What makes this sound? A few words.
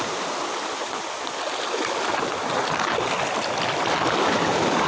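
sea waves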